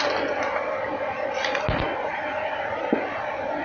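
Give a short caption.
Scattered sharp clicks and crackles of dry palm fronds and wood being handled beside a wild honeybee comb in a hollow log.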